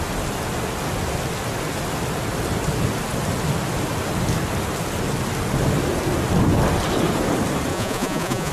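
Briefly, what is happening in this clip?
Steady heavy rain hiss with thunder.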